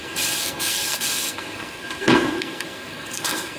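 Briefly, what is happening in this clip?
A plastic spray bottle misting water onto curly wig hair.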